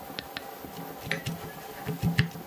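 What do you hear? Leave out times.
A wooden spoon stirring and tossing a wet, chunky batter mixture in a glass bowl.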